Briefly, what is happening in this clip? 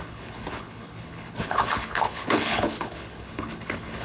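Unpacking and handling noises: plastic wrapping crinkling and rustling around a pet-carrier backpack, with scattered knocks and clicks.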